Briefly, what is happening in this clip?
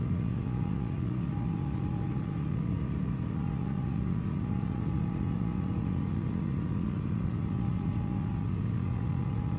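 Steady cabin roar of an Airbus A350-900 in its initial climb after takeoff: its Rolls-Royce Trent XWB engines at climb power and the airflow over the fuselage, heard inside the cabin.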